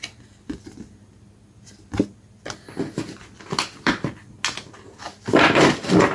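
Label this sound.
postcards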